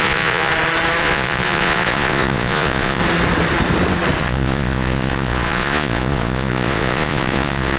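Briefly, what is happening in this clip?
Quadcopter's electric motors and propellers whining, heard close up from its onboard camera. Several tones waver up and down as the throttle changes, over a rumble of wind and prop wash.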